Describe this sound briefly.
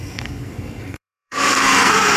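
A stuck truck's engine running on a sheet of ice.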